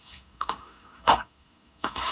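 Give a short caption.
A plastic toner bottle and its screw cap being handled: scattered sharp clicks and knocks.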